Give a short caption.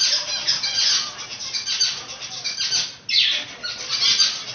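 A flock of budgerigars chattering and warbling: a dense stream of quick, squeaky chirps.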